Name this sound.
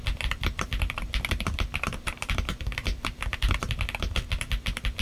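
mechanical keyboard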